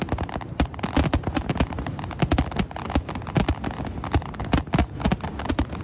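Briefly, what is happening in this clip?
Aerial fireworks display.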